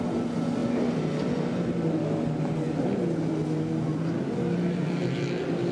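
Jet ski engines running at racing speed, several held engine tones shifting up and down in pitch.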